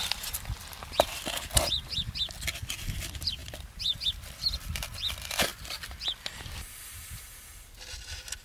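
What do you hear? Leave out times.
Wind buffeting the microphone outdoors, with scattered light knocks and clatter of scrap lumber pieces being picked up and handled.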